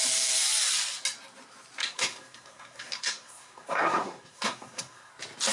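Small cordless electric screwdriver running as it backs out Torx T10 case screws. It stops about half a second in, a few sharp clicks and taps follow, and it starts running again near the end.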